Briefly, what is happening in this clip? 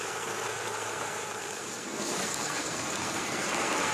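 A small boat's engine running steadily with a low, even hum.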